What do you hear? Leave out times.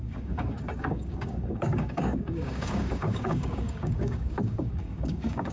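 Wooden river boat knocking and creaking against a wooden landing as it is moored, with footsteps on the landing boards. There are irregular knocks throughout.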